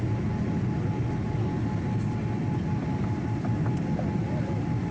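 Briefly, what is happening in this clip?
Steady cabin noise of a Boeing 787-8 airliner in flight, heard from a window seat: a low, even rumble of airflow and engines, with a faint steady whine above it.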